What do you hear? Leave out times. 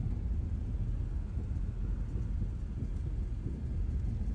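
Steady low rumble of a car driving on a paved road, heard from inside the cabin: tyre and engine noise.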